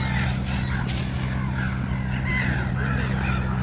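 A flock of gulls calling, many short harsh calls overlapping, over a steady low hum.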